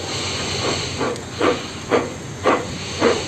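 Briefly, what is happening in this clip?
LGB 20271 G 3/4 "Heidi" model steam locomotive's ESU LokSound 5 XL sound decoder playing steam chuffs through its loudspeaker as the locomotive runs.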